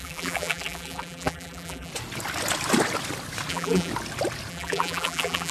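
Shallow floodwater splashing and trickling, with irregular sharp splashes and drips.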